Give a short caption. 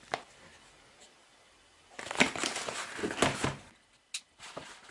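A padded mailer envelope being handled, slit open with a pocket knife and torn apart: irregular bursts of crinkling and tearing, with a couple of short pauses.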